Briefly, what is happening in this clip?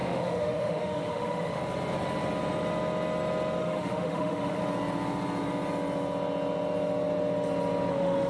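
Karosa B951E city bus heard from inside, its engine and Voith four-speed automatic gearbox running on the move with a steady whine.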